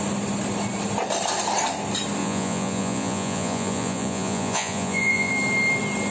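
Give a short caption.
Oil drilling rig machinery running steadily during a pipe pull-out: a loud mechanical drone with a steady low hum, broken by a few sharp metal clanks from the pipe handling.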